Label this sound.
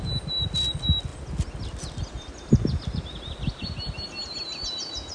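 songbird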